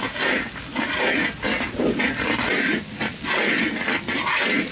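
Wooden spatula stirring and scraping a spice paste around a large iron karahi, in rhythmic strokes about twice a second.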